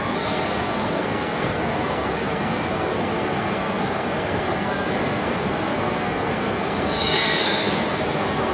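E6 series Shinkansen rolling slowly up to an E5 series train for coupling, giving a steady rumble. A brief high-pitched squeal lasting about a second comes a little past two-thirds of the way through.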